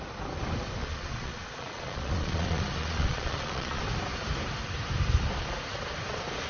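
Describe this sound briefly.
Steam ploughing engine and its cable-drawn plough at work.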